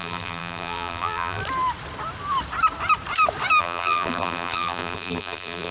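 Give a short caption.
A flock of gulls calling.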